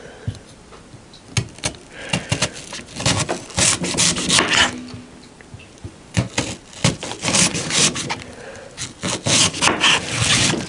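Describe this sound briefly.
Chef's knife slicing a peeled onion into thick rings on a wooden cutting board: crisp cuts, each ending in a knock of the blade on the wood, in irregular runs with short pauses.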